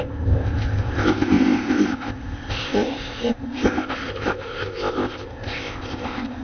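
Wood lathe spinning a cherry spindle while a turning chisel cuts it: a scraping, rasping cut that comes and goes in short strokes over the steady hum of the lathe.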